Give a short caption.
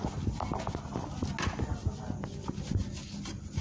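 Irregular light taps, knocks and brushing scrapes on a laptop's plastic display lid as a paintbrush and hand sweep an ants' nest out of it.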